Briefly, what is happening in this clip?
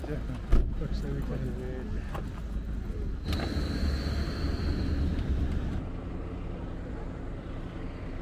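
Low, steady rumble of a tour van's engine.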